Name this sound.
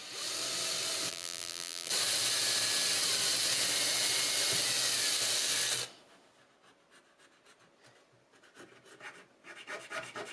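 cordless drill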